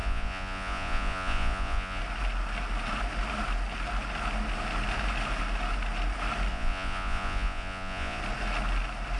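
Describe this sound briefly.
Car driving at a steady speed: continuous engine and road noise with a strong deep rumble underneath.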